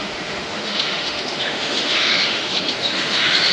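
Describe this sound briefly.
Steady outdoor background noise with short bird chirps scattered through it.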